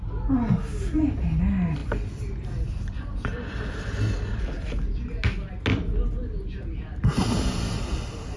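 A plastic pipette squeezed to flush cleaner through a small airbrush part, giving short hissing, spluttering spurts of air and liquid near the end, with two sharp clicks a little past halfway.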